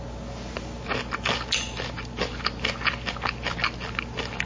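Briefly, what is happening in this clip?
Close-up chewing of a Peanut Butter Mega M&M's candy.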